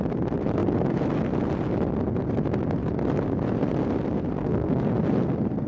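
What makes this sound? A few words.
wind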